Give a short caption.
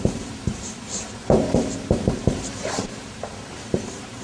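Marker writing on a whiteboard: a string of short, irregularly spaced taps and strokes of the tip against the board.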